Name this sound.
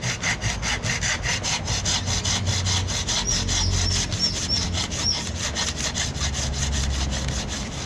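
hand saw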